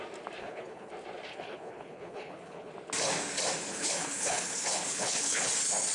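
Pt47 steam locomotive and its train: first a steady rumble of the train with faint rail clicks, then, about three seconds in, a sudden change to loud exhaust chuffs at about two to three a second, with a strong steam hiss that grows toward the end.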